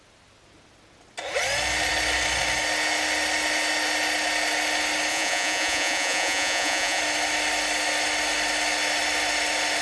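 Cordless drill starting about one and a half seconds in and then running at a steady speed with a steady whine, boring a 2.1 mm pilot hole in the telescope's secondary mirror holder plate.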